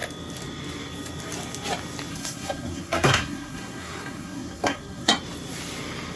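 Handling noises: a dull thump about three seconds in, then two short clicks a couple of seconds later, over a quiet room.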